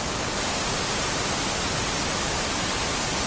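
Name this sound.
static noise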